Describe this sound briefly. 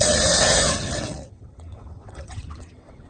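Small waves washing over a pebble and rock shore, water trickling and dripping between the stones.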